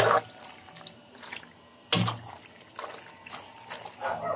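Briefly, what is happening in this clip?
A spatula stirring thick, creamy penne pasta in a wok: wet squelching and scraping against the pan in irregular strokes, a few of them louder.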